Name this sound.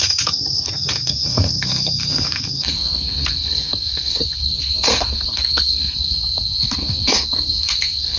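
snail eating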